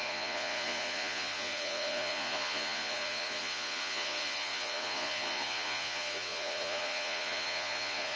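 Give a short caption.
Upright carpet cleaner running steadily as it is pushed back and forth over a rug, its suction motor giving a continuous rushing sound with a steady whine.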